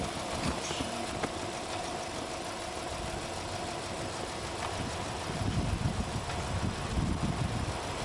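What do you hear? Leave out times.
Subaru Impreza 15S's 1.5-litre flat-four engine idling steadily with the hood open.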